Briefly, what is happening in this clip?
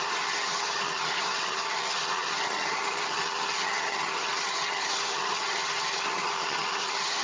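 Vacuum cleaner running steadily, a constant whine over the rush of air, with its crevice nozzle worked over a dusty pleated cartridge filter to suck the dirt out of the pleats.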